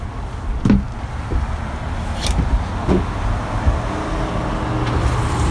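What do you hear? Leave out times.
Footsteps and knocks on a fiberglass boat deck and cabin steps.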